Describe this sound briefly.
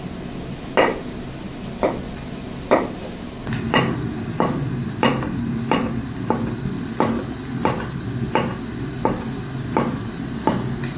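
Kitchen knife slicing button mushrooms on a wooden cutting board.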